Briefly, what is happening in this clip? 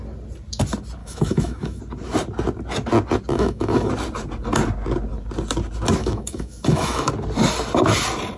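Paperboard product packaging handled and opened by hand: scattered scrapes, rubs and light taps of cardboard in bursts.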